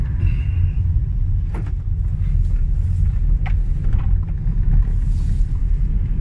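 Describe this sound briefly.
Steady road and engine rumble heard from inside a moving car's cabin.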